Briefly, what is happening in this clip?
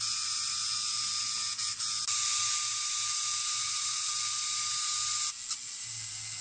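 Small DC motor with a brass collet chuck spinning a fine drill bit, whirring as it bores into a strip of wood.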